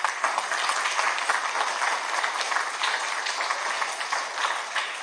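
Audience applauding: dense clapping from many hands that tapers off near the end.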